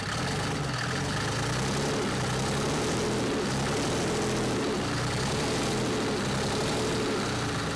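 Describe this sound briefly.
Mercedes diesel engine, newly fitted with a Holset HX35 turbocharger, running and being revved by hand from the engine bay.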